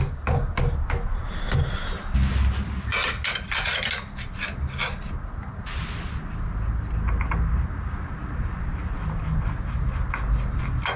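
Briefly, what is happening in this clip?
Clicks, knocks and small scrapes of metal parts being handled as a toothed rubber drive belt is worked onto the pulleys of a Bridgeport milling machine's head.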